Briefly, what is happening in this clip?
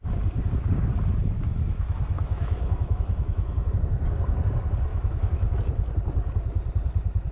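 A small motorcycle engine running steadily, heard from on the bike, with a heavy low rumble on the microphone.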